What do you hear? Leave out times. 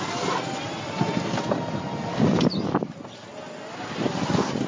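Golf cart climbing a steep concrete cart path.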